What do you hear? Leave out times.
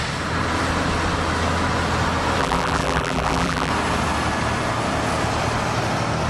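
Large Fendt tractors' six-cylinder diesel engines running steadily under load while pulling BOS Combo-Dozer levelling scrapers through ploughed soil.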